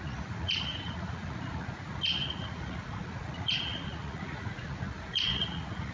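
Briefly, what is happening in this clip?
Marmot giving its alarm call.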